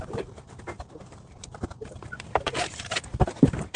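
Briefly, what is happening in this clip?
Rockwool mineral-wool insulation batts being handled and cut to size: irregular rustling and scraping.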